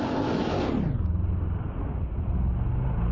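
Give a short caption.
Off-road motorcycle engine on an enduro trail ride, revving up and down again and again as the rider works the throttle.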